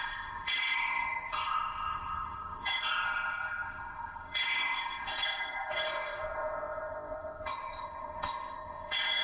The astronomical clock in Olomouc is unique in its design -though it is originally Renaissance, the external part has been completely rebuilt after the WWII in order to celebrate communist ideology. Today a weird open-air memento of how lovely a killing beast can appear to those, who know nothing.
wwwOsoundzooOcz